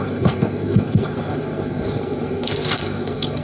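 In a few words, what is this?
parcel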